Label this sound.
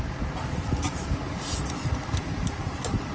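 wrench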